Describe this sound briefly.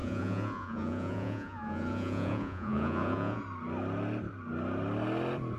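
Pickup truck doing donuts.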